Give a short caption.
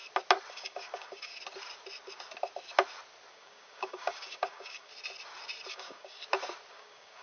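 Dry-erase marker writing on a small whiteboard: faint scratchy strokes and light taps of the tip, coming in irregular stop-start clusters.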